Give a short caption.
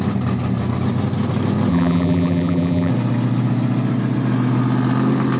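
Classic muscle car engines revving and accelerating hard. A first-generation Chevrolet Camaro's engine runs loud and steady.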